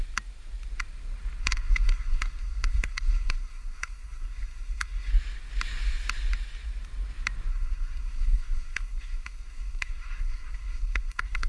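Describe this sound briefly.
Skis running over snow: a scraping hiss of the edges with many small clicks and crackles, swelling now and then, over a steady low wind rumble on the helmet camera's microphone.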